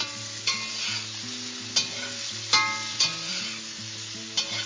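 Slotted metal spatula clinking and scraping against a cast-iron kadai as pumpkin cubes are stirred, with the sizzle of frying underneath. There are about six sharp, ringing clinks, spread through the stirring.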